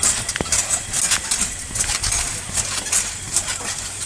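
Trampoline springs and frame clinking and creaking in irregular sharp clicks, several a second, as people shift and bounce on the mat.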